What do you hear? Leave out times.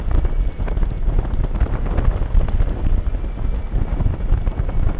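Wind rushing and buffeting on the microphone of a moving motorcycle, with the bike's engine running underneath.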